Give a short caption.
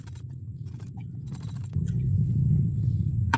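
Yellow acid solution poured from a glass beaker into a filter funnel on a glass flask.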